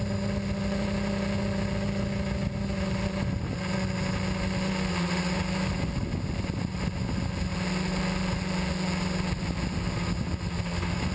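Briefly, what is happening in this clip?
FPV quadcopter's electric motors and propellers whining steadily in flight, the pitch shifting a few times as the throttle changes, over rushing wind noise.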